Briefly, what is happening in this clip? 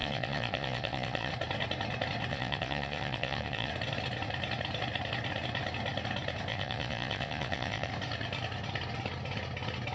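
Chevrolet pickup truck's engine idling steadily, heard through its exhaust.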